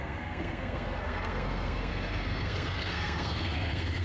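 Road traffic: a motor vehicle's engine and tyres, growing steadily louder as it draws near.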